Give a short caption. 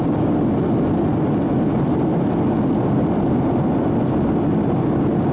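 Steady cabin noise inside an airliner in flight: an even, unbroken drone of engines and airflow, strongest in the low-mid range.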